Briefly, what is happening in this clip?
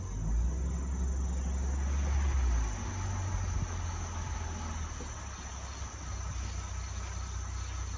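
Steady high buzzing of an insect chorus over the low rumble of a car's engine heard from inside the car.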